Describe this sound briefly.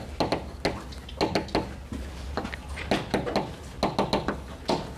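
Chalk writing on a blackboard: a quick, irregular run of sharp taps and short scrapes as the chalk strikes and drags across the slate. A steady low hum runs underneath.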